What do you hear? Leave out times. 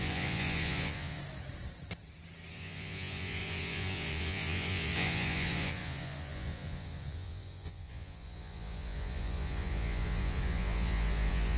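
Tractor engine running, revving up and easing back down several times.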